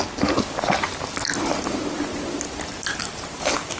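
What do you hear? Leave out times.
Close-miked crunching and chewing of a thin, crispy breaded fried chicken cutlet (Lotteria G-Pie): many sharp crunches.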